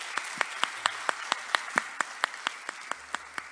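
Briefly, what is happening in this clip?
Audience applauding.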